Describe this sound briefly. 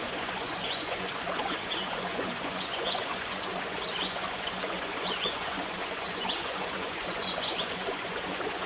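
Steady stream-like rushing of water with faint short high chirps scattered throughout, the same from start to end. It does not change while the mixture is blended and poured, so it is a background ambience track rather than the kitchen sounds.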